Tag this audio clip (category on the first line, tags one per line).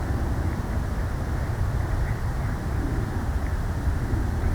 Soundscapes > Nature
soundscape
alice-holt-forest
raspberry-pi
meadow
nature
natural-soundscape
field-recording
phenological-recording